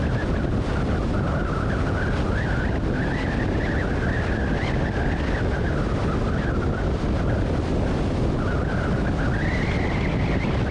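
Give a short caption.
Motorcycle riding at road speed: a steady rush of wind and road noise with a whining engine note that rises and falls with the throttle.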